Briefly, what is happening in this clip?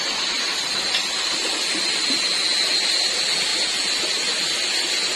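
Night rainforest ambience: a steady rush of rain under a continuous high-pitched drone of night insects.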